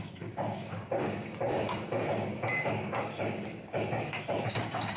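Steel spoon stirring water in a glass bowl, clinking against the glass about twice a second, with one brief ringing ping a little past the middle, as sugar and salt are stirred in to dissolve.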